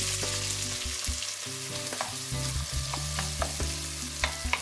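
Diced onion sizzling in hot olive oil in a cast-iron Dutch pot while a wooden spoon stirs it, with a few light knocks of the spoon near the end.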